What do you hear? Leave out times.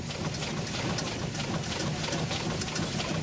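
Small vertical marine steam engine of a steam launch running at a steady speed: a fast, even clatter of its reciprocating gear and exhaust beats over a low hum.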